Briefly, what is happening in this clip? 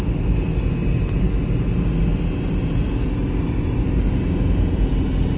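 Steady low rumble of a car's engine and tyres on the road, heard from inside the moving car.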